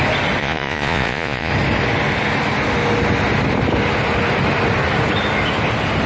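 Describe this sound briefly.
City street traffic: a steady hum of passing vehicles.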